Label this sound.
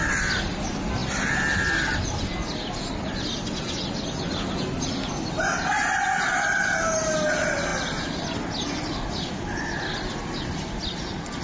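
rooster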